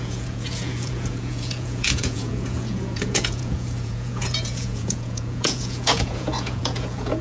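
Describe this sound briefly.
Plastic clicks and knocks as the Logitech G Pro X Superlight mouse's shell and parts are handled and fitted back together: a handful of sharp taps, irregularly spaced, over a steady low hum.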